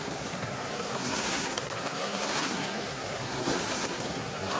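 Steady wash of shallow floodwater moving over a river bank.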